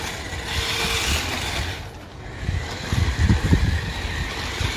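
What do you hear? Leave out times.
A child's voice making short wordless calls and hums over a fluctuating outdoor rumble of wind on the microphone.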